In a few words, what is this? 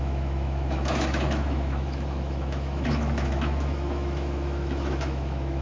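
excavator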